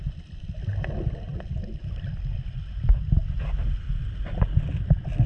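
Muffled low rumble of moving water picked up by a camera held underwater, with a few sharp clicks or knocks: one loud click a little past halfway and three more near the end.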